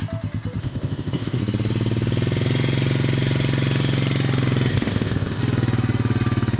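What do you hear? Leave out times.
ATV engine running at a low idle.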